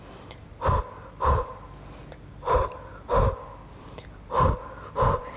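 A woman's short, sharp Pilates breaths, taken two at a time ('double breath') with each leg switch of a hamstring pull. Three evenly spaced pairs, about two seconds apart.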